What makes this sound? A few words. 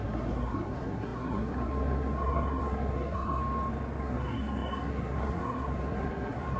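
reversing alarm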